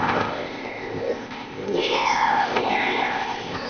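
Excited voices shouting and whooping, with high, steeply sliding cries about halfway through.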